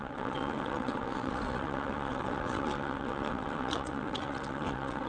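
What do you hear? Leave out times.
Table eating sounds: rice being mixed and eaten by hand from plates, with scattered light clinks of dishes and spoons.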